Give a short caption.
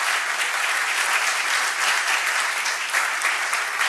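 Audience applauding.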